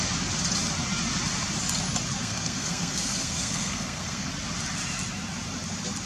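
Steady low rumble and hiss of road traffic, with no distinct events.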